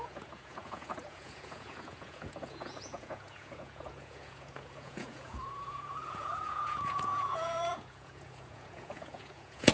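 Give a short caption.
Domestic ducks calling with soft, scattered quacks and chatter.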